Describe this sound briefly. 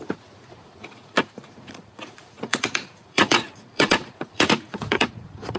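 Claw hammer striking nails into a small box of reclaimed wooden boards: a few single knocks.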